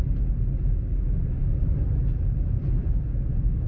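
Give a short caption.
Steady low rumble of a passenger train running at speed, heard from inside the carriage, with a few faint clicks.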